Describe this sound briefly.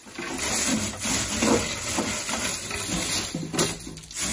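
Dry straw rustling and scraping against wood as handfuls are stuffed into wooden nesting boxes, in uneven spells with a couple of brief pauses.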